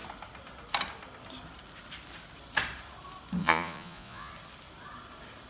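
Three sharp clicks and knocks of a wooden-handled silicone spatula against a frying pan and the gas stove's grate: one about a second in, one just before three seconds, and the loudest, with a dull thud, nearly four seconds in as the spatula is set down on the grate.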